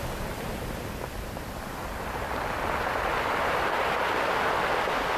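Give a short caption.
Rushing sea-wave wash: a low rumble.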